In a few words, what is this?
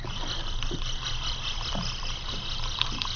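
fishing reel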